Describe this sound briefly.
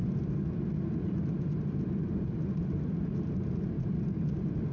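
Steady low rumble inside the cabin of a Boeing 737-800 as it rolls along the runway after landing: its CFM56-7B jet engines running, together with rolling noise from the ground, at an even level.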